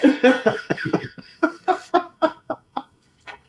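Men laughing hard in short rhythmic bursts that thin out and fade towards the end.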